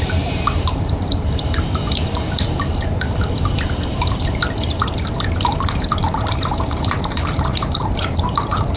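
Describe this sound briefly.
Water trickling and dripping, with many small irregular drips over a steady low rumble.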